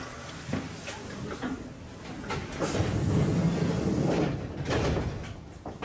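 Commuter electric train standing at a station platform, with platform bustle and scattered clicks. About two and a half seconds in, a louder rush lasts around two seconds as the train's sliding doors work.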